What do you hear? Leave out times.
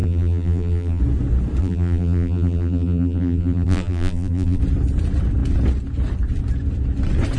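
Car engine and road rumble heard inside the cabin while driving.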